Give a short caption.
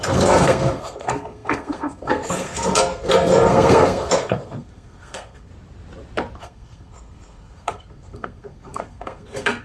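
Hands working the snowblower's carburetor assembly, its plastic piece, vacuum hose and linkage, into place.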